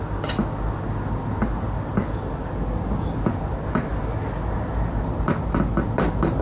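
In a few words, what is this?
taps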